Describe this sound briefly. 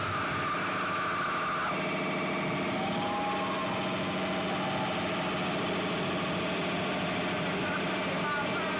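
Live rock band's amplified instruments holding a loud, steady drone without drums, with a voice wailing in a few short up-and-down glides over it.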